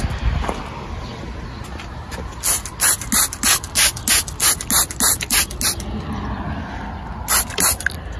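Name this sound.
spray bottle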